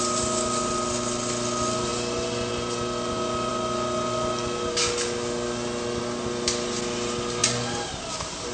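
Potter's wheel motor running with a steady electric whine while clay is thrown, the whine dipping briefly near the end; a few faint clicks about halfway through.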